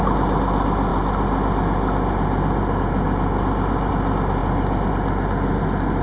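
1982 Cummins 290 turbo diesel, an inline-six, running steadily in a bus with no clear rise or fall in engine speed.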